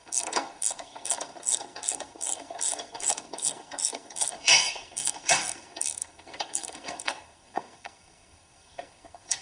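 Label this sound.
ratchet wrench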